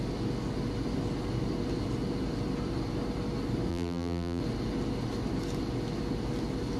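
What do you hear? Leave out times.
Steady machine hum with a constant low tone over an even rumble, unchanging throughout.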